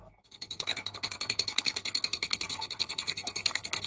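A fork beating a raw egg in a glazed ceramic bowl: fast, even clicking strokes of the fork against the bowl, starting about half a second in.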